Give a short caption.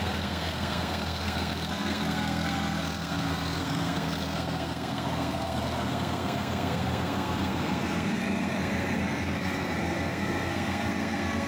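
Diesel tractor engine running steadily with a low hum while the tractor works a wet, muddy paddy field with a rear implement.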